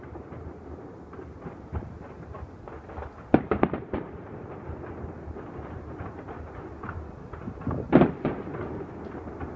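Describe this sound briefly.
Fireworks going off.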